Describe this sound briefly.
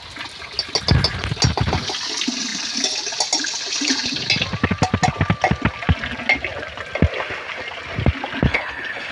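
Chicken pieces sizzling in an aluminium pressure-cooker pot as they are stirred. The sizzling comes in spells and is overlaid with rapid clicking and scraping from the stirring utensil against the pot.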